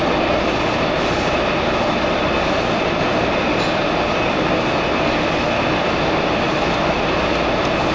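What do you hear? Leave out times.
Steady running noise inside a Washington Metro 3000-series railcar travelling at speed: the continuous rumble of wheels on rail and the car's running gear.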